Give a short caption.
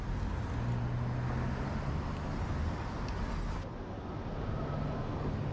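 City street traffic: cars and a van driving past on wet pavement, a steady rumble of engines and tyre noise.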